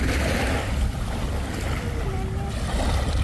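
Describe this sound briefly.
Wind buffeting the microphone in uneven gusts over a steady wash of sea water.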